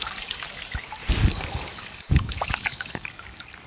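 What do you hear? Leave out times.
Water splashing and pouring as hands scoop from a shallow forest stream with a leaf folded into a cone, over the steady trickle of the stream.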